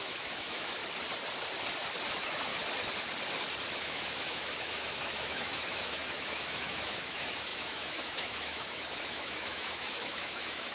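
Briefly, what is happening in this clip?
Steady hiss of heavy rain and hail falling on roofs.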